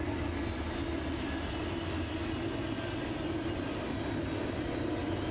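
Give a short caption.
Double-stack container cars of a freight train rolling past: a steady rumble of steel wheels on rail, with faint high wheel squeals on the curve.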